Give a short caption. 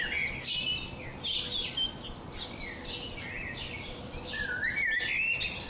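Small birds chirping continuously: a fast run of short chirps.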